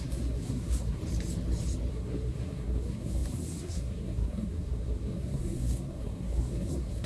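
Dry-erase marker writing on a whiteboard: faint scratchy strokes, a couple of them a little louder, over a steady low room rumble.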